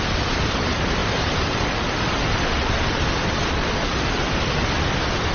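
Paulo Afonso waterfall on the São Francisco River, a heavy torrent of white water crashing over a rock ledge: a steady, even rush of water noise with a deep low rumble.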